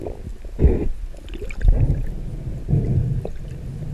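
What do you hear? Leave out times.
Muffled underwater rumble heard through an action camera's waterproof housing, with frequent short knocks and clicks as a freediver swims and handles a speared fish and spear gear.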